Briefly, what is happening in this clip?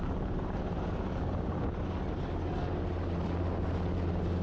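Rescue helicopter flying close to the ship, its rotors making a steady low drone.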